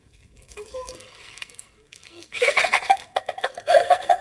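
A girl's muffled voice in quick pulses on a held pitch, starting about halfway in, over the crackle of a plastic candy wrapper that she is pulling at with her teeth and fingers.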